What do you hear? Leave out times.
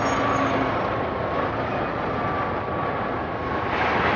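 Front-end wheel loader's engine running steadily as it raises a bucket of clay over a hopper, with a faint high whine throughout.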